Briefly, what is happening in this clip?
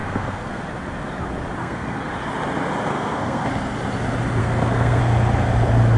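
Road traffic noise.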